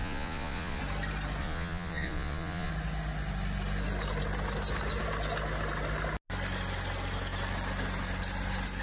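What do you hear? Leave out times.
Heavy diesel earthmoving machinery running steadily with a deep engine drone.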